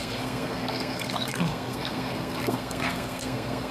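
Close-miked eating sounds: wet chewing and mouth noises, with a few faint clicks of forks against the plate, over a steady low hum.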